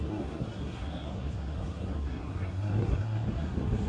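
Deep, steady engine rumble of ships moving on the river, with people talking indistinctly nearby.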